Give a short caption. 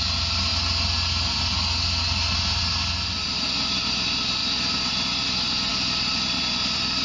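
Small CNC milling machine running steadily, its spindle giving a constant whine over a steady high hiss.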